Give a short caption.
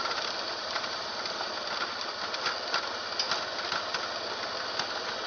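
Ride noise from a motorcycle on a rough dirt road, heard through a bike-mounted camera: a steady hiss with frequent small clicks and knocks from bumps.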